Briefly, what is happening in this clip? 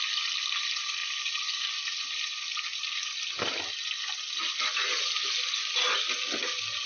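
Sliced onions sizzling in hot oil in a metal pot, with a steady frying hiss.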